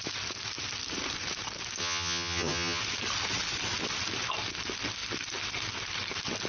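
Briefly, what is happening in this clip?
Food sizzling on a hot tabletop stone grill, a steady crackle throughout, with scattered soft knocks and clicks from cutlery and handling of the food.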